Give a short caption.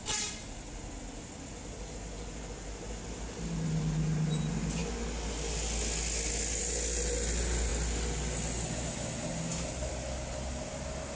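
Loaded sugarcane trucks' diesel engines running under load as the trucks pass close one after another.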